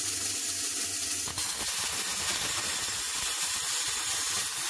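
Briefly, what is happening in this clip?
Hynade PLC-50DP pilot-arc plasma cutter cutting quarter-inch plate.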